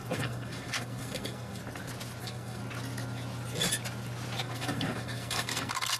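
Scattered small clicks and taps of a circuit board and its parts being handled, a little busier near the end, over a steady low hum.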